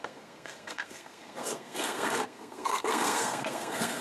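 Cardboard mailer box being opened: a few faint clicks, then from about one and a half seconds in, cardboard rubbing and scraping as the tucked lid is worked free and lifted, with a couple of sharper snaps.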